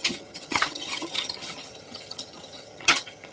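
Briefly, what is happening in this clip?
Scattered light clicks, taps and rustles of craft materials being handled while a small model house's roof piece is made.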